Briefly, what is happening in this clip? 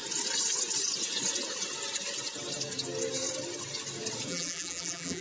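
Pakoras deep-frying in hot ghee in a karahi: a steady sizzle with scattered pops and crackles.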